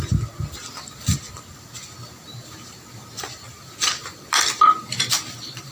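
Handling and footstep noise from someone walking with a handheld camera on stone paving: a few dull thumps, then scattered sharp clicks about three and a half to five seconds in, and one more near the end.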